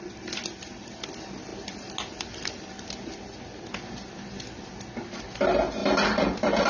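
Kitchen utensil work at a stovetop: a spatula ticking and scraping in a frying pan of sage butter, with scattered light clicks. Past the middle comes a louder clatter of pan and cookware for about two seconds.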